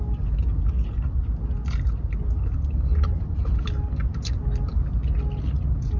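Close-up chewing of a bite of glazed cake donut with Oreo crumbles: soft, moist mouth sounds with scattered faint clicks, over a low steady hum.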